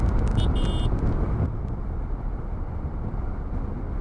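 Wind rushing over the microphone and a TVS Ntorq 125 scooter's engine running at road speed. A brief high ringing sounds about a second in.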